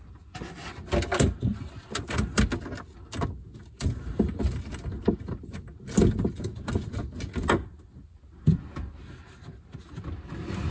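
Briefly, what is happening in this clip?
Irregular clicks, knocks and rustling from hands handling wiring and hardware in the cramped space under a boat's dash.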